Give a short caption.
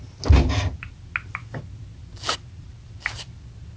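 Makeup brush rubbing and dabbing close against a phone's camera and microphone.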